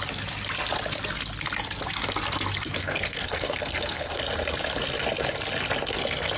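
Tap water pouring in a steady stream into a half-filled plastic bucket, splashing as a hand stirs the water.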